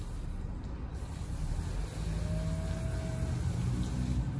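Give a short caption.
Water spraying in a steady hiss, as when rinsing a car during a handwash.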